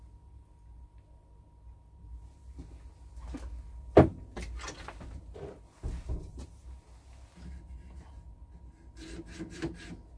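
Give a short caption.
Scattered clicks and knocks from a hand working the front-panel controls of a Philips colour television.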